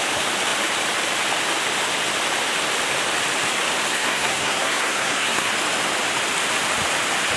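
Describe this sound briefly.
Steady rush of running water.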